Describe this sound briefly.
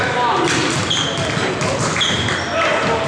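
Indoor volleyball rally on a hardwood court: sneakers squeaking, the ball struck with sharp smacks, and players calling out, echoing in a large gym.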